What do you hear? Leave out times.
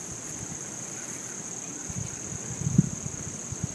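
Steady, high-pitched chorus of insects, an unbroken shrill drone, with a few soft low thumps.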